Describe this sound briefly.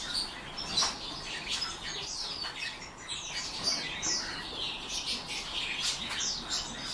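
Small pet birds chirping and twittering constantly in many short high calls, with the whirr of wings as birds fly about.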